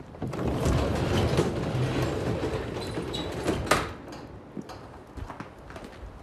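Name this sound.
garage door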